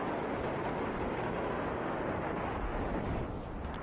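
Steady outdoor rumble with wind buffeting the phone microphone, swelling a little just past the middle and dropping off shortly before a few sharp clicks near the end.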